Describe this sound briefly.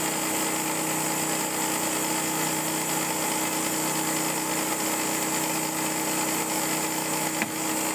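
Metal lathe running at a steady speed while turning a small brass fitting, its motor and drive giving a constant hum with a few steady higher tones.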